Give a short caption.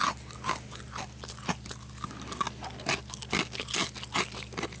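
Crisp cookies being bitten and chewed: scattered sharp crunches, over a faint low hum.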